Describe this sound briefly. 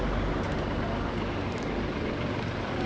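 Steady background noise of a busy market street, a low rumble of traffic.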